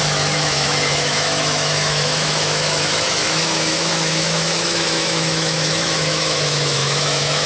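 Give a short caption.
Turbocharged diesel engine of a Farmall limited pro stock pulling tractor running flat out under load as it drags the sled, a steady loud drone.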